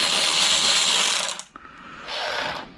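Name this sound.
electric ratchet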